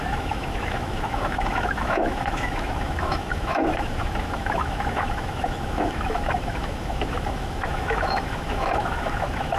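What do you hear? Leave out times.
Underwater ambience picked up through a camera's waterproof housing: scattered, irregular clicks and ticks over a steady hum.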